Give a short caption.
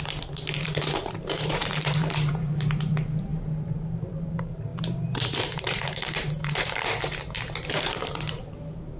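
Small plastic candy packets crinkling as they are handled, in several bouts of dense crackling.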